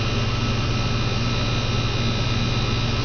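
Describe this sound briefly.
Steady low electrical hum under a faint hiss.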